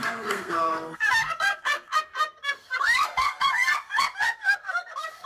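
Two women cackling with laughter in a rapid, rhythmic villain-style cackle, starting about a second in. It opens with a short steady pitched sound lasting about a second and a half.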